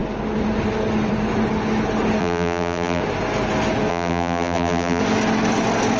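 Railway turntable drive motor running with a steady hum and whine while the table turns a steam locomotive; it cuts off near the end as the table comes to a stop.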